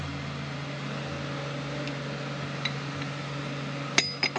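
Steady low mechanical hum. About four seconds in it is broken by a few sharp metallic clinks as 10R80 transmission gear-train parts are lowered over the shaft into the case.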